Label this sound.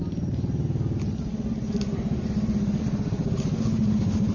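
engine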